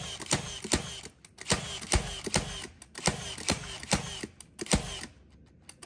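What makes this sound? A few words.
nail gun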